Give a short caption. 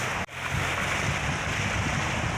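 Steady outdoor wind and water noise from phone recordings of a storm-flooded, hail-covered street, changing abruptly at several cuts. A low steady hum runs under the later stretches.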